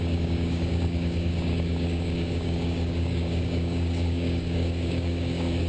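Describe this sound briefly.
Steady drone of a Piper PA-34 Seneca II's piston engines and propellers heard inside the cockpit in flight, a deep hum with a constant low pitch.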